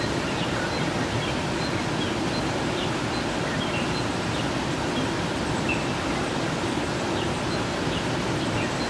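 Steady outdoor ambience with faint, scattered short bird chirps.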